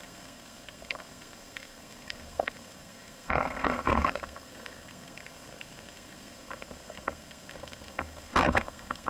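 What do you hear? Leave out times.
Band-powered speargun fired underwater.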